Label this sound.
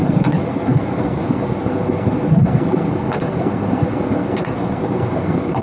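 mouse click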